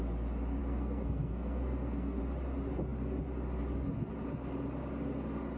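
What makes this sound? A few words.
truck engine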